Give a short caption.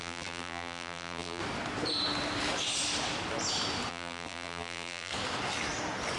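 Outdoor ambience.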